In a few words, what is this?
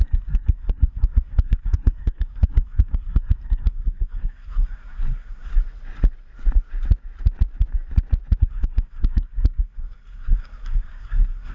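footsteps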